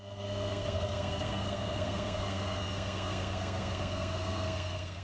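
Motorcycle engine running steadily at an even speed, fading in at the start and fading out at the end.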